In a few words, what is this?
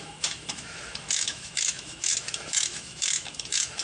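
ratchet wrench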